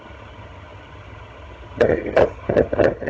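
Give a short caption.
Loud knocks and clatters from metal outboard water-pump parts being handled and set down.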